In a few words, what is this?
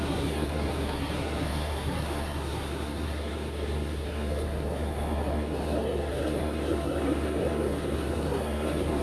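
excavator engine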